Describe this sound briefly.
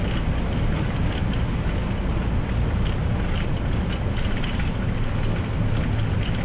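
Hyundai New Super Aerocity city bus heard from inside the cabin while driving: a steady low engine and road noise, with occasional short rattles and knocks from the bus body and fittings.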